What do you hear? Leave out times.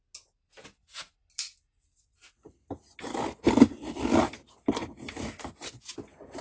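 A knife slitting the packing tape and cardboard along the top of a box, in irregular scraping and tearing strokes.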